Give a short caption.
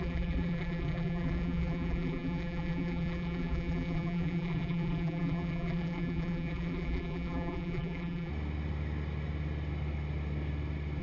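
Cessna 172 Skyhawk's piston engine and propeller droning steadily, heard from inside the cockpit.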